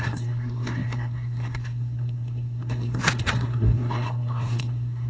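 Light plastic clicks and scratches from hands fitting a Nest thermostat's plastic base onto its plastic trim plate and pushing the wires through, with a short run of sharper clicks a little past the middle, over a steady low hum.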